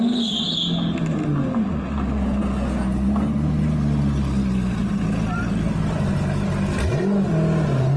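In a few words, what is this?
car engine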